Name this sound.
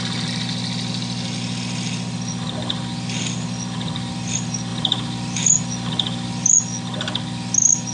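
lathe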